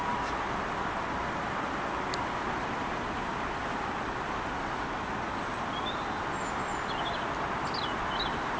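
Steady background rumble of distant road traffic, with a few faint bird chirps in the last few seconds.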